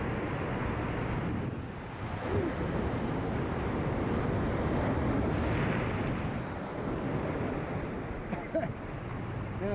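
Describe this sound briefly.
Ocean surf washing against a rocky seawall, with wind buffeting the microphone.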